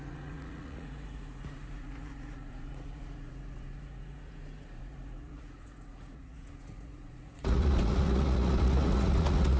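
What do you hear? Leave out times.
Lada Niva's four-cylinder engine pulling away along a sandy forest track, its pitch rising and falling with the revs and fading as it drives off.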